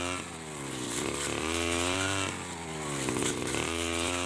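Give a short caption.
A 49cc side-carried brush cutter engine running at high revs.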